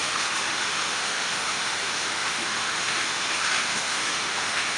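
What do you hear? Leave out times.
Steady rain falling on leaves and ground, an even hiss of drops.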